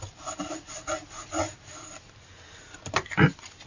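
Paper and tissue rustling and crinkling as they are handled and folded by hand: a string of soft rustles, then two louder ones near the end.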